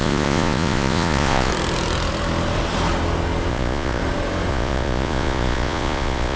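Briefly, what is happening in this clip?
Scooter engine running under way, its pitch rising and falling as the throttle changes, over a heavy, steady low rumble of wind and road noise.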